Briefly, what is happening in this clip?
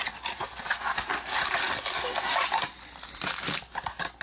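Trading-card pack wrapper crinkling and being torn open, with cards and cardboard handled. Scattered crackles.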